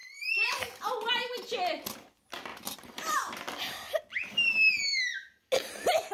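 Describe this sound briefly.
A toddler's high-pitched squeals and laughter while playing, with an adult laughing along.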